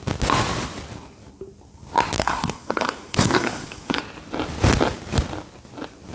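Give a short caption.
Crisp crunching of dry mountain chalk being bitten and chewed, heard close on a lapel microphone: irregular clusters of sharp cracks and crumbling.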